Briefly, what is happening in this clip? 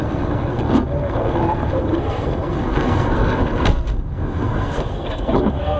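Steady low rumble of a car driving, heard from inside the car, with several sharp knocks scattered through it.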